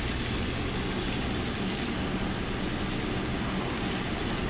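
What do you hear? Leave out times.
Electric drain-cleaning machine's motor running steadily while its cable works a grease-clogged floor drain, with water from a hose streaming into the drain.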